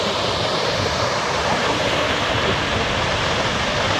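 Large waterfall plunging down a cliff: a steady, unbroken rush of falling water.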